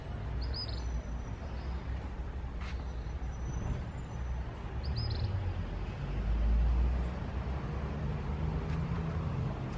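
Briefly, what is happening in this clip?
Outdoor ambience.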